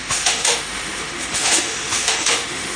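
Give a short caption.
Tape-factory machinery running.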